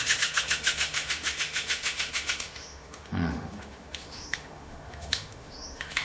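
Battery motor unit of an electric flopping-fish cat toy running outside its fabric body, a rapid even clicking about eight times a second that fades and stops a little under two and a half seconds in.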